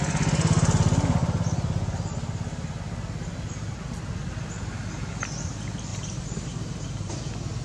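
A motor engine running with a steady low pulsing, louder for a couple of seconds near the start, then easing back to an even level.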